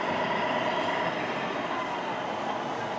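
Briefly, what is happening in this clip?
Tamiya Scania Highline RC model truck driving close past with its trailer, a loud, steady mechanical running noise with several held tones that gradually fades as it pulls away.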